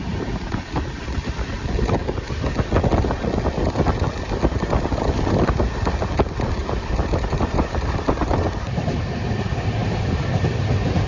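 Moving passenger train heard from outside the coach: the LHB coaches' wheels rumble and clatter on the track under a rush of wind on the microphone. It grows louder about two and a half seconds in.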